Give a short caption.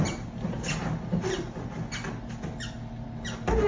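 Boxer puppy pawing and nosing at the top of a large cardboard box: a run of small cardboard scrapes and taps, with a few short squeaks.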